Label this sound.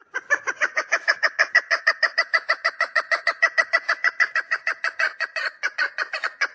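chukar partridge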